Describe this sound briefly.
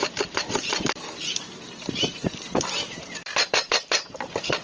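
A knife chopping on a wooden cutting board: many sharp strikes.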